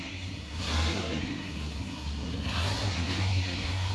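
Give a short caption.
Monster truck engine running with a deep steady rumble, revving up in several surges as the truck drives slowly across the dirt.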